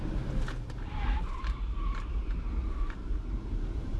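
Citroen Berlingo braking hard from 100 km/h, heard from inside the cabin: heavy road and engine rumble, with the tyres squealing from about a second in until about three seconds, and a few short clicks.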